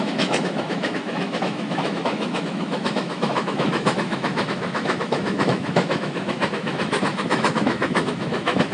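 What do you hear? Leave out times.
Steam-hauled passenger train running, heard from an open carriage window: a steady rumble of the coaches' wheels on the track with a fast, continuous clatter.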